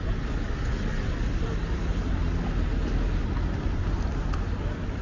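City street ambience: a steady rumble of road traffic, with voices of people in the street mixed in.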